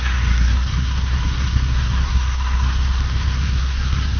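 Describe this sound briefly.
Diesel engine of a telehandler running steadily while it lifts a prefabricated cabin module, with a couple of short knocks.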